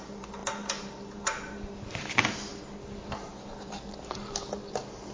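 Small clicks and taps of a 10 mm wrench working the oil drain bolt loose on a small engine, with one louder knock about two seconds in, over a steady low hum.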